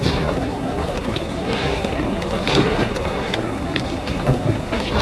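Wind buffeting the microphone over choppy sea water lapping around a small boat, with a few light slaps of water.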